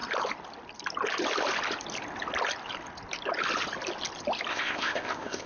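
Double-bladed kayak paddle strokes: the blades dip and pull through the water about once a second, with water trickling and splashing off them between strokes.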